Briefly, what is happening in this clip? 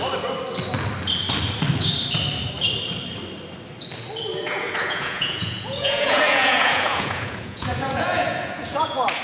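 Basketball game in a gymnasium: the ball bouncing on the hardwood floor and players shouting and calling out, echoing in the large hall.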